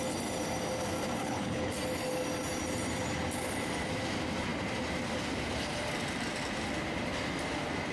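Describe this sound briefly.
Narrow-gauge passenger train coaches rolling slowly past over points, with a continuous rumble.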